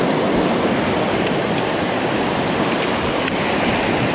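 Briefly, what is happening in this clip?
Fast river rapids rushing over boulders close by: a steady, loud rush of white water.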